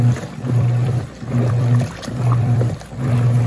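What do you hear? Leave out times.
Wanke Sally 5 kg semi-automatic washing machine on its heavy wash cycle.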